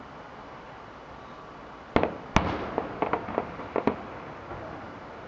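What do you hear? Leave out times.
Aerial fireworks shells bursting.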